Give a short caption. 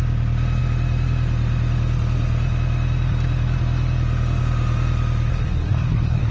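BMW K-series 'flying brick' motorcycle engine running at a steady, unchanging pitch.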